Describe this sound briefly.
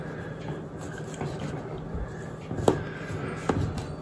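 Long knife cutting down through a soft ricotta cheesecake.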